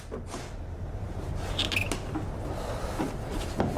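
Pliers working a tight spring hose clamp on a rubber radiator hose: scattered metal clicks and scraping, with a few sharp clicks about two seconds in and near the end, over a low steady hum.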